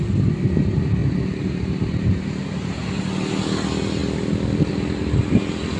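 Wacker Neuson 6003 mini excavator's diesel engine running steadily under hydraulic load as the machine digs soil and slews round, with a few short knocks near the end.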